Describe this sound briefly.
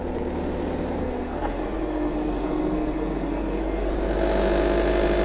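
A vehicle running, heard from inside: a steady low rumble under a motor whine that slowly rises and falls in pitch.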